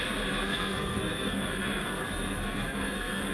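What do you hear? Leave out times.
A boat's engine running steadily, a constant low drone with a rush of water and wind over it.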